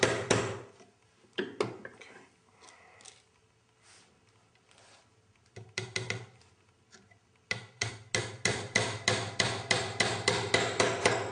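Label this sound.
hammer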